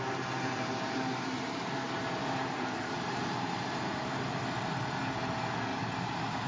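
John Deere 6810 self-propelled forage harvester running steadily under load as it picks up and chops grass, blowing it through its spout into a trailer.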